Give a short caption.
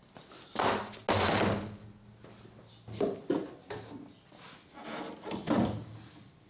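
Scattered clanks and knocks of metal tools and saw parts as the blade on a sliding panel saw is changed, with spanners going onto the arbor nut. A few of the later knocks carry a short metallic ring.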